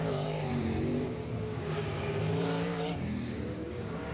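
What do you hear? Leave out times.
Several winged sprint car V8 engines racing together, their overlapping engine notes rising and falling in pitch as the cars come past and lap the track.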